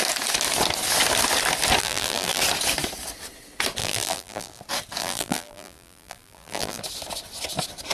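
Newspaper wrapping being crumpled and torn off a cardboard box by hand: a dense crackling rustle with sharp crinkles, pausing briefly about two thirds of the way through.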